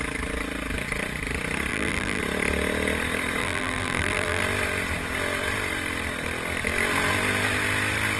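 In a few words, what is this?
motorcycle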